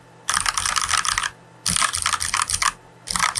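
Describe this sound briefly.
Royal Kludge RK84 mechanical keyboard being typed on in quick bursts of keystrokes with short pauses between them.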